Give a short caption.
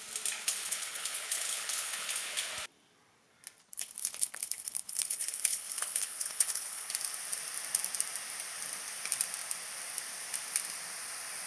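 Besan sev dough deep-frying in hot oil in a wok: a steady, even sizzle.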